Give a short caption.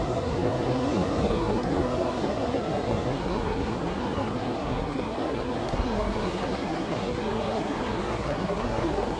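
Surf washing onto a beach, mixed with steady wind buffeting the microphone.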